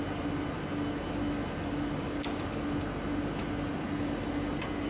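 Steady hum with a low tone that pulses evenly on and off, and three light clicks as the small metal pickup-solenoid bracket of an HP LaserJet printer is handled and lifted out.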